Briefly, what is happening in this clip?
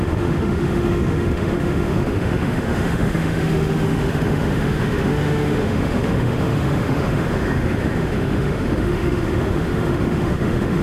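Yamaha R6's inline-four engine holding a steady high rev at highway cruising speed. The pitch dips and rises slightly, over a heavy rush of wind on the microphone.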